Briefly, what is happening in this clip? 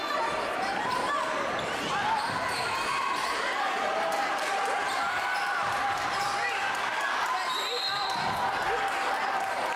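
Live sound of a basketball game in a gymnasium: voices in the crowd, a ball bouncing on the hardwood floor, and the echo of the hall.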